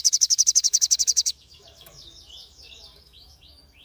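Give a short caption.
Male olive-backed sunbird (sogon) singing in full voice.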